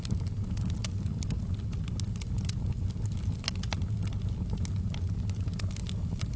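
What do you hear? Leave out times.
Wood logs burning in a fireplace: the flames make a steady low rumble, and frequent sharp crackles and pops come at irregular moments throughout.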